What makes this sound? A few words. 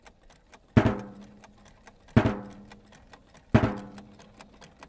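rhythmic ticking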